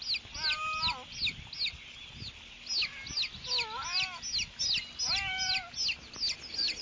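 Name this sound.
chick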